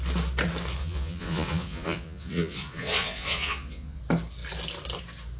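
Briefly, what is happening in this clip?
A hand squeezing and stirring wet semolina dough in a plastic bowl, in irregular wet squelches and scrapes against the bowl.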